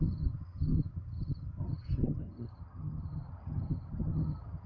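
Crickets chirping in an even, high-pitched rhythm of about two chirps a second, under irregular low rumbles and thuds that are louder than the chirping.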